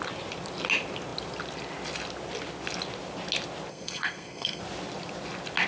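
Metal spoon stirring sliced carrots and onions in vinegar and water in a glass bowl: quiet wet squishing, with about six sharp clinks of the spoon against the glass spread through the stirring.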